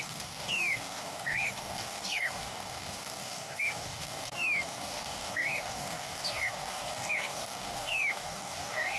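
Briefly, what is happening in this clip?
Steady rain hiss with a cardinal calling over it.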